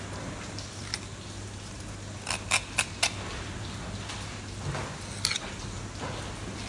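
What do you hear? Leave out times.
Fillet knife slicing and scraping along the bones of a flatfish on a plastic cutting board.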